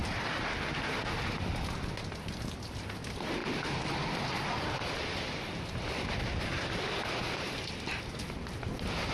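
Footsteps climbing outdoor stairs, with wind rumbling on the phone's microphone.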